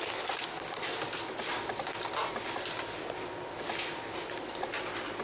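A string of light, irregular clicks and knocks of things being handled and set down.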